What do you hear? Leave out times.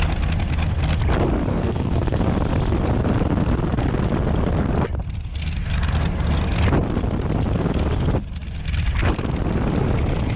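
Curtiss P-40 Warhawk's V-12 piston engine and propeller running at low power while the fighter taxis, heard from the cockpit as a steady low engine drone.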